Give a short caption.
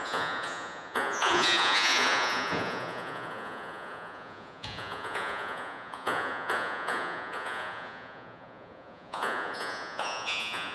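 Table tennis rallies: the ball clicking off the paddles and bouncing on the table in quick runs of hits.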